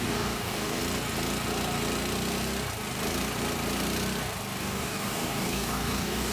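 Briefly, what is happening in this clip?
A small boat engine running steadily at cruising speed, with a hiss of water and wind.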